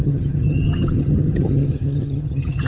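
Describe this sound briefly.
Water lapping and sloshing against the rock at the shoreline, a steady low splashing.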